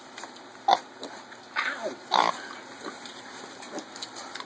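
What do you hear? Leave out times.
Mini pigs grunting in short, scattered sounds.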